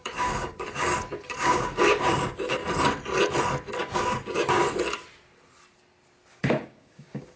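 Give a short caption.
Small half-round steel file rasping back and forth inside the eye of a steel Proto 1332 ball peen hammer head held in a vise, in rapid strokes, filing down the mushroomed top of the eye so that a handle will fit.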